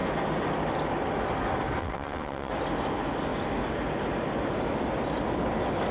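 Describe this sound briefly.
Diesel locomotives hauling a long loaded coal train towards the listener.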